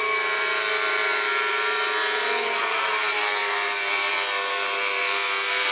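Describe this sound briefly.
A table saw runs, ripping a pressure-treated 2x8 board.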